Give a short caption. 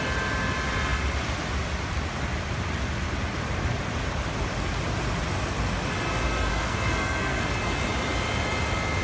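Cars wading through deep floodwater.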